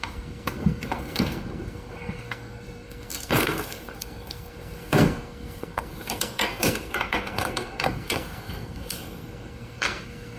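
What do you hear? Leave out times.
Metal hand tools and parts clinking and knocking in scattered sharp clicks.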